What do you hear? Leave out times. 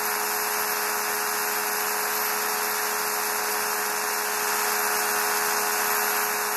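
Steady, loud wind rush over a camera mounted under the wing of a Quad City Challenger II ultralight in flight, with the even drone of its engine and propeller underneath, holding a constant pitch.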